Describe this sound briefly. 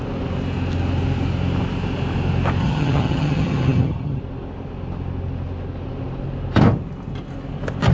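Bobcat compact track loader's diesel engine running steadily.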